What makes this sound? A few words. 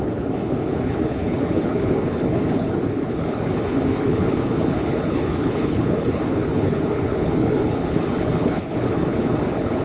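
hammer and anvil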